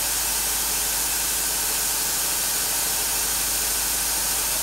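Steady, even hiss with a faint low hum underneath and no distinct knocks or clicks: the recording's background noise, with no audible work sounds.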